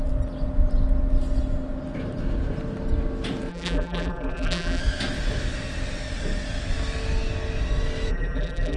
Saint-Nazaire, France - Pont tournant
Pont tournant, entrée du bassin, dans le port de Saint-Nazaire.